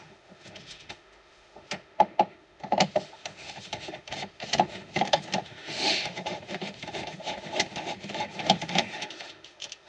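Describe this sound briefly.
T20 Torx driver turning out the small screws that hold a steering-column clock spring, with rapid clicking and scraping of the bit in the screw heads.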